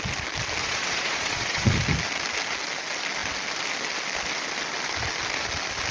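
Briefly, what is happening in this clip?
Steady rain falling on a water-filled ditch and a ploughed field: an even, continuous hiss of drops.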